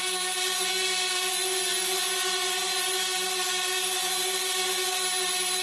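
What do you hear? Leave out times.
DJI Spark quadcopter hovering, its propellers giving a steady, loud buzzing whine made of a stack of even tones, reading about 73 dB on a sound meter.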